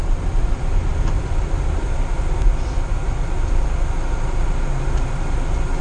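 Car in motion heard from inside its cabin: a steady low rumble of engine and road noise.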